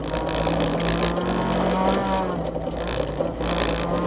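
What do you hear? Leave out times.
Honda CRX rally car's engine heard from inside the cabin at speed, its pitch repeatedly climbing and falling as the car accelerates, lifts and changes gear.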